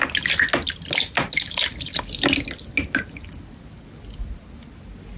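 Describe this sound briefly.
Soaked, mushy Bio Mio bar soap being lathered into thick foam, giving wet squelching and fine crackling in bursts.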